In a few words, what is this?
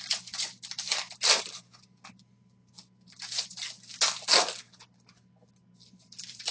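foil wrapper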